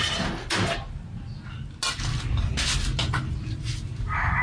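Metal clinks and knocks as a wrench and aerosol can are handled at a motorcycle's front wheel hub, then, about four seconds in, a WD-40 aerosol can hissing as it sprays a rusted axle nut to loosen it.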